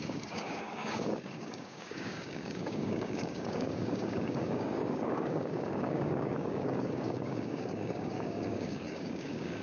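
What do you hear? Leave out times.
Downhill mountain bike riding fast over snow: the tyres rushing through the snow and wind buffeting the microphone.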